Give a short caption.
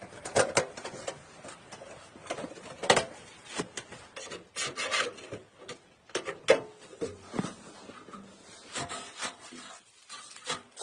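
Thin sheet-metal panels of a folding camp wood stove being unfolded and fitted together by hand: irregular metallic clicks and knocks, with stretches of metal scraping and rubbing against metal.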